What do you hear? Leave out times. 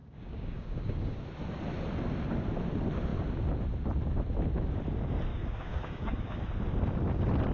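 Strong wind buffeting the microphone over rushing, breaking sea water as a racing sailboat drives through rough waves.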